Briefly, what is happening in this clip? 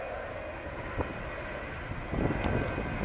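Jet engines of a Southwest Airlines Boeing 737 (CFM56) running at takeoff power as the airliner rolls down the runway and lifts off.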